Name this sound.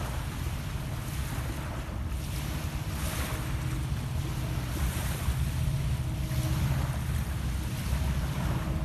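waves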